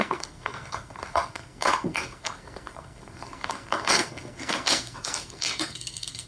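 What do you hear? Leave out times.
Packaging of a boxed NASCAR diecast car being opened by hand: irregular crinkling, tearing and clicking of cardboard and plastic.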